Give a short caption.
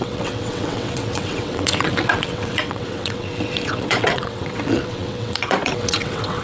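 Close-miked mouth sounds of biting and chewing a piece of chocolate cake topped with chocolate shavings.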